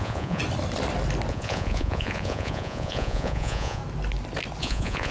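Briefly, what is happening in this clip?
Eating at a table: forks clicking and scraping on steel plates, with noodles being slurped and chewed.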